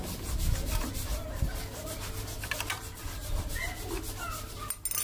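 A long screwdriver scraping and rubbing as it is worked out of the carburetor's adjusting screw through the side cover of a TVS XL Super moped, with irregular scrapes and clicks over a low steady hum.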